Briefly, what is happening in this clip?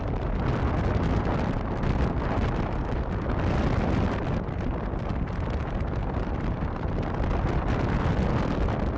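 Wind buffeting the microphone of a motorboat running at speed, over the steady rush of the boat's engine and hull across the water.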